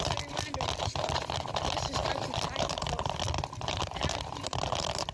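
Bicycle rolling over a brick-paved street: a continuous rough rumble with many small irregular knocks and rattles as the tyres cross the bricks.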